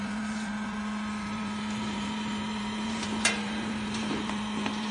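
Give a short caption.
2 kW portable induction heater running: a steady electrical hum with higher whining tones that rise, fade and shift.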